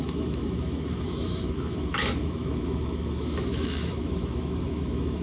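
Plastic Lego bricks clicking and tapping as they are handled and set down, with one sharper click about two seconds in. A steady low hum lies underneath.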